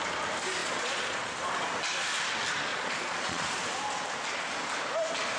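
Ice hockey rink ambience during play: a steady hiss of skates scraping the ice with spectators' voices in the background, and a brief shout about four and a half seconds in.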